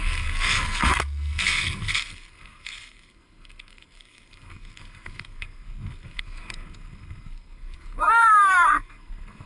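A Ski-Doo E-TEC two-stroke snowmobile engine running hard in deep snow, with a sharp knock about a second in as the sled goes over, then the engine noise cuts out. Faint snow rustling follows, and near the end comes a brief loud tone that rises and falls.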